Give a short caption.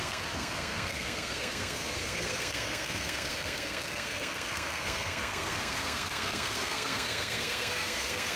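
Motorised LEGO trains running around plastic track.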